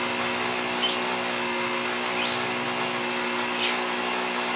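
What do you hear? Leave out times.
Mini car tyre-inflator air compressor running steadily as it feeds an airbrush.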